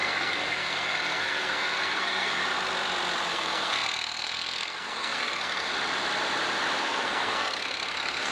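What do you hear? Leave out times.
Farm tractor diesel engines running as the tractors drive over a silage clamp to pack it down.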